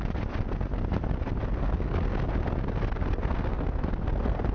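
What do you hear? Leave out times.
Wind rushing over the microphone of a motorcycle-mounted action camera, mixed with the steady running of a Yamaha Ténéré 600's single-cylinder engine at cruising speed.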